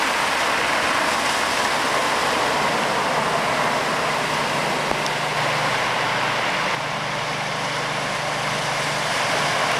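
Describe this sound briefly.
Floodwater rushing across a road as cars drive through it, their tyres throwing up spray, over a steady low engine hum.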